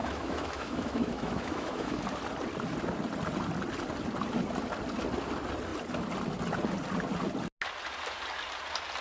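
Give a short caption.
Floodwater sloshing and rushing, an even wash of water noise with no single loud event.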